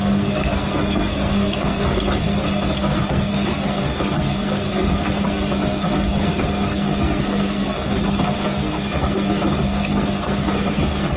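Samsung front-loading washing machine's motor turning the drum to tumble wet laundry in the prewash: a steady hum with a strong low tone and a few sharp clicks, stopping suddenly near the end as the drum comes to rest.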